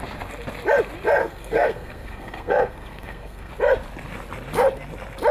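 A dog barking, about eight short barks in an uneven rhythm.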